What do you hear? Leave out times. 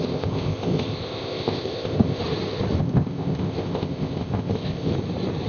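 Steady running noise of a moving passenger train heard from on board, the wheels rolling on the rails.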